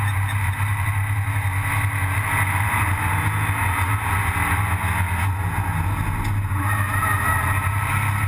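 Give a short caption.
Abarth 500 Assetto Corse's turbocharged 1.4-litre four-cylinder engine running hard under race load, heard from inside the stripped cabin, loud and steady with a few brief dips.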